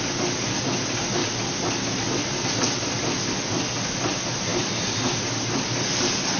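Homemade two-cylinder Stirling engine running steadily, over the steady hiss of the two gas-canister burners heating its cylinders, with a brief louder rush near the end.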